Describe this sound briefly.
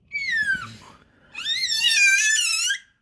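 A baby's high-pitched squeals.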